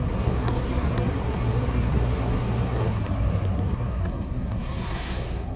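Hyundai i30's diesel engine idling, a steady low rumble heard inside the cabin, with several clicks of climate-control buttons being pressed early on and a short hiss about four and a half seconds in.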